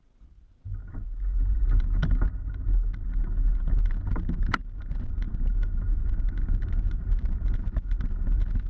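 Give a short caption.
Homebuilt cargo bike rolling along a path, heard through a camera mounted on its frame: a loud, steady low rumble of tyre and road vibration with many small clicks and rattles.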